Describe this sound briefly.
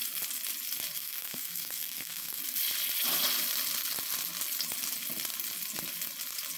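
Plantain slices frying in shallow oil in a stainless-steel Saladmaster electric skillet.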